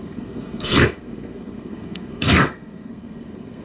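A kitten sneezing twice, two short sharp sneezes about a second and a half apart.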